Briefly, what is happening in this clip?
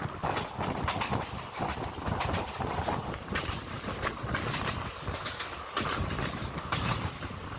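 Indian Railways express passenger coach running at speed, heard at an open barred window: a steady rumble and rush of wheels on the track, with frequent irregular clacks as the wheels pass over the rails.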